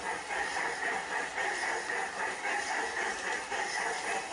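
PIKO G-scale model steam locomotive running around a track loop, with a steady rhythmic pulse about three times a second and a light hiss.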